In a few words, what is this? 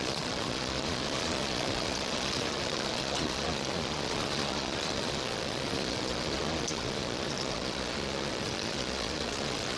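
wind and surf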